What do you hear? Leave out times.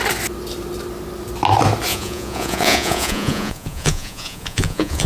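Things being handled and knocked down on a kitchen counter over a steady low hum.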